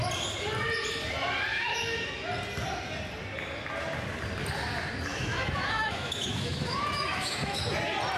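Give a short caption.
Live game sound in a gym: a basketball dribbled on a hardwood court, with sneakers squeaking and players' and spectators' voices echoing around the hall.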